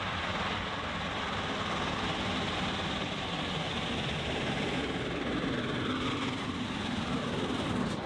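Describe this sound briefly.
Three-cylinder A1 Pacific steam locomotive 60163 Tornado accelerating hard with a heavy train, its exhaust growing steadily louder as it approaches.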